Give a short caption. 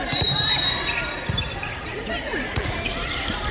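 Volleyball rally in a gymnasium: the ball is struck several times.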